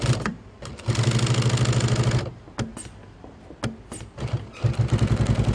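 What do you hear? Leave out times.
Sewing machine running in bursts, stitching at a steady rapid rate: a couple of short spurts.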